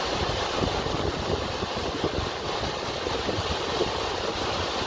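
Small waterfall rushing steadily down a rock face into a pool.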